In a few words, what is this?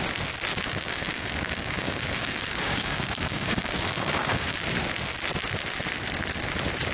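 campfire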